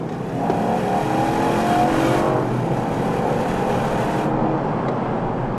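2015 Holden Caprice V's 6.0-litre L77 V8, heard from inside the cabin under hard acceleration, its note rising in pitch as the car pulls, with road noise underneath.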